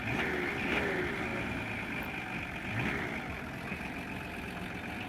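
Nissan Patrol's engine running steadily at low revs as the SUV creeps forward, pulling a towing rope.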